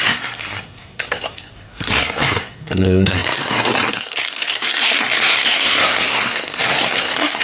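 Plastic sweet wrappers and snack packaging crinkling and rustling as packets are opened and sweets are handled: short bursts at first, then continuous crinkling from about three and a half seconds in.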